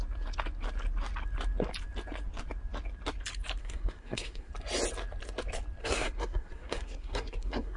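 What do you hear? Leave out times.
Close-miked mukbang eating: wet chewing, smacking and slurping of spicy noodle strips with shredded vegetables, full of small mouth clicks.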